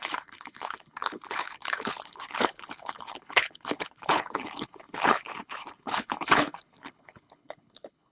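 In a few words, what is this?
foil wrapper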